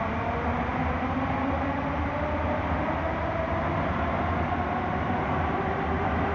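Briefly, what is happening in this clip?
Moscow Metro train running between stations, heard from inside the car: a steady rumble and hum.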